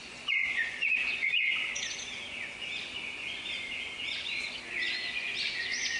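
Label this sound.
birds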